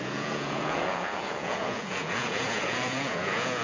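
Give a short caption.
Engines of motocross sidecar outfits racing on a dirt track, several at once, revving hard and easing off over and over.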